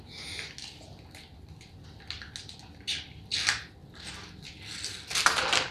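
Kool-Aid Jammers foil drink pouches crinkling as they are squeezed while being sucked dry through their straws: scattered short crackles and slurps, with a louder burst near the end.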